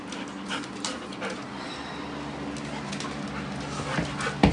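Dogs milling about close by as they greet someone at the door, with light scattered clicks and one sharp knock near the end, over a steady low hum.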